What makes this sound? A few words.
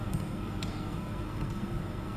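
computer mouse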